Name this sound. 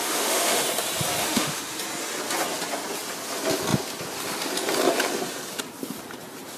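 snow shovel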